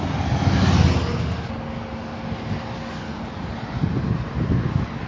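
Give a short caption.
Highway traffic passing close to the microphone.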